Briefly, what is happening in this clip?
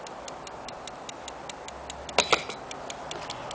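Platform escapement of a c1900 French brass drum clock ticking rapidly and steadily, a sign that the movement is running.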